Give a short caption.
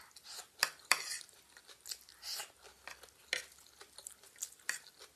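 Close-miked chewing of a mouthful of spicy chatpate, a puffed-rice snack, heard as an irregular run of sharp mouth clicks. A metal spoon scrapes and clinks on the plate between bites.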